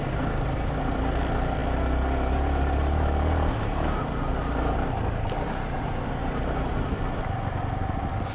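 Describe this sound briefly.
Motorcycle engines running.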